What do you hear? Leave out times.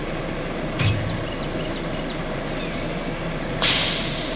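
Sharp metal knocks from work on a school bus's riveted sheet-metal side.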